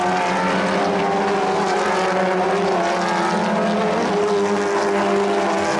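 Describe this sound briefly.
TCR touring cars' engines running at speed on the circuit.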